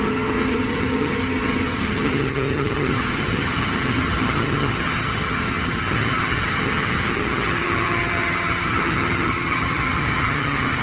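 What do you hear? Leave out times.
Onboard sound of a 600cc superbike engine at high revs with wind rush.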